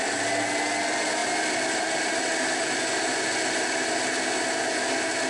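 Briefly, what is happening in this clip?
Thermomix food processor blending at full speed (speed 10), its blades whirring steadily through the hot cooked blackberry mixture. The sound is loud and even.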